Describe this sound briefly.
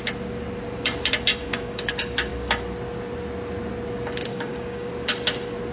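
Torque wrench with a 14 mm socket ratcheting and clicking on the cylinder head bolts of a 1.3-litre Suzuki Samurai engine during the final tightening pass toward the 46 to 50.5 ft-lb spec.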